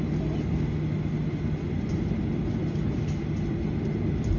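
Cabin noise of a Boeing 737 airliner taxiing: a steady low rumble from the engines and the rolling gear, with a few faint clicks and rattles, one cluster shortly before the end.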